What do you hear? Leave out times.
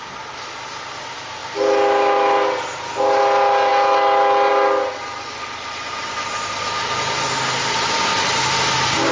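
Diesel freight locomotive's air horn sounding in two long, one short, one long blasts, the pattern of a grade-crossing signal, with the last two fainter. Under the horn, the rumble of the approaching train's engines and wheels grows steadily louder.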